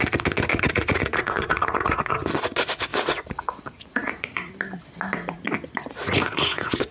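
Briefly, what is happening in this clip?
Fast mouth sounds made close to the microphone.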